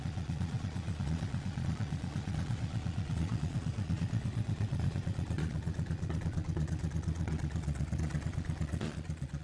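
2007 Yamaha V-Star 1100's air-cooled V-twin running at a steady idle with an even, fast pulse, on its freshly rebuilt carburetors. Two brief sharp clicks come through, one about five and a half seconds in and one near the end.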